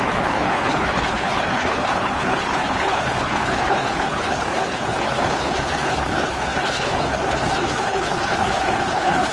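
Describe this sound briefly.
Trams and road traffic on a city street.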